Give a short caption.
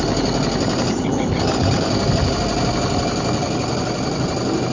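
3/4-inch scale Maxitrak live-steam traction engine running under radio control, a rapid, steady beat of exhaust and clattering motion work as it drives along.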